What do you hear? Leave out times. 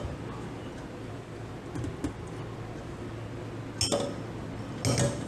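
A stainless mesh strainer knocked against the rim of a ceramic bowl to shake out cooked pasta shells.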